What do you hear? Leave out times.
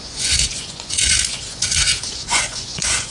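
Dry, scratchy rasping in short irregular strokes as a threaded brass tube is twisted out of the body of old opera glasses, its grimy threads scraping.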